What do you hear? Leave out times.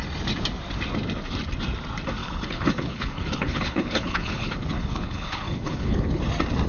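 A draft horse's hooves clip-clopping as it pulls a cart, under a continuous rattling clatter from the cart.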